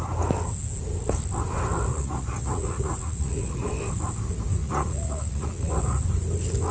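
Alaskan Malamute panting quietly in quick, short breaths, a few per second, over a steady high-pitched drone of insects.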